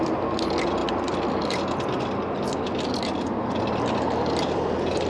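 Coins fed one after another into a vending machine's coin slot, clicking and rattling through the coin mechanism several times a second.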